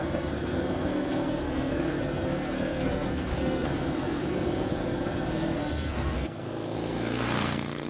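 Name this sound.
motorcycle engine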